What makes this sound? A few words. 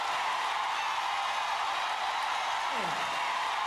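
applause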